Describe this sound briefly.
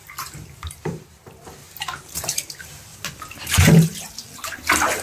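Shallow water splashing and sloshing in a bathtub as a plastic cup is moved through it: a series of short splashes.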